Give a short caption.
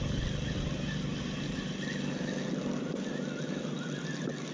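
Spinning feeder reel being cranked to bring in a hooked fish: a steady mechanical whirr with a few sharp clicks.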